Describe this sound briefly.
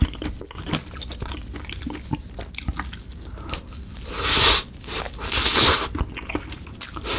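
Close-miked eating of snow crab: shell cracking, crunching and tearing as the legs and body are broken open, with sucking and chewing of the crab meat.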